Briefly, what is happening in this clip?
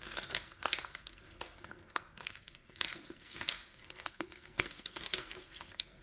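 Magic.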